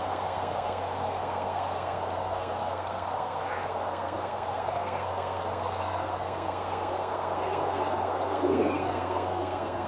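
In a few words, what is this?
bird ambience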